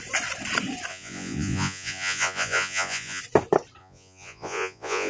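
Steel mason's trowel scraping and tapping on wet cement mortar in a slab mould: a run of short, faint scrapes and knocks.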